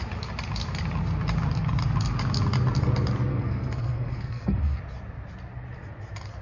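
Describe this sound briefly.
Spray paint cans being handled: a quick run of sharp clicks and rattles over a low rumble.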